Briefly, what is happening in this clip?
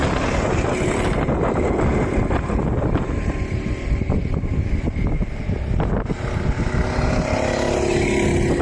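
Racing kart engines running as karts lap the circuit.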